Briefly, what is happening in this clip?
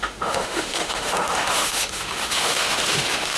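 Small plastic zip-lock bags of kit parts and the packing paper they lie on being handled, crinkling and rustling.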